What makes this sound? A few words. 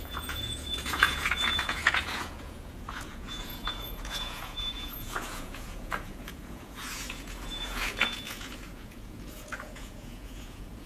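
paper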